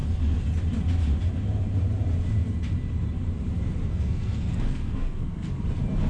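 Tram running, heard from inside the car: a steady low rumble of wheels and traction motors, with a few light clicks about two and a half and four and a half seconds in.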